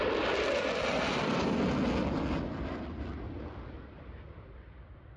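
Jet aircraft passing, loud, then fading away over the last few seconds as it moves off.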